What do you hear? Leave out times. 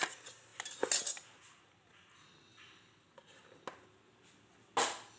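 Dishes and cutlery clattering on a tabletop as a plate, a plastic bowl and a kitchen knife are handled: separate knocks and clinks.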